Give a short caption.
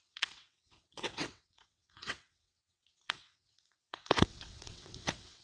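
Shaving cream foam on a microphone, crackling and squishing quietly in short irregular pops.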